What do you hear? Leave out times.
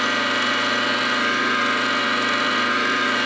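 Milling machine running steadily under power feed while a fly cutter takes a facing pass across a steel jaw blank: an even machine hum with a steady whine.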